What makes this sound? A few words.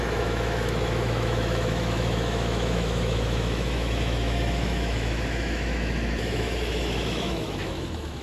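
tractor engine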